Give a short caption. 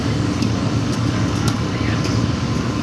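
Badminton racket strikes on a shuttlecock: a few light sharp clicks.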